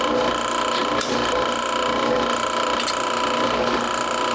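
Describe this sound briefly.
Drill press running and drilling holes through small metal bracket plates: a steady machine whine with scattered clicks from the bit cutting.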